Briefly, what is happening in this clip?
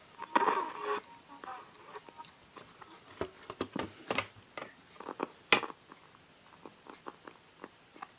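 A cricket chirps steadily in a fast, high-pitched pulse throughout. Sharp clicks and crackles come at irregular moments as the radio's circuit board and wiring are handled.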